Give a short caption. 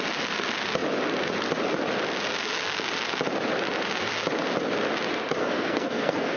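Cake firework barrage: a dense, unbroken run of launch shots and bursting effects with hardly a gap.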